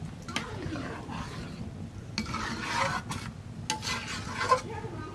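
A metal spatula stirring and scraping through a thick eggplant mash in an iron karahi, in several strokes, with sizzling from the hot fried-garlic tempering just mixed in. A sharp clink of metal on the pan near the end.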